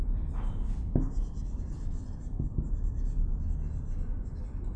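Marker pen writing on a whiteboard: faint scratching strokes with a few light taps, over a low steady hum.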